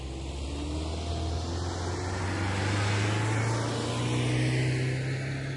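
Vehicle engine noise: a steady low hum that grows louder and slowly rises in pitch, with a sweeping hiss over it.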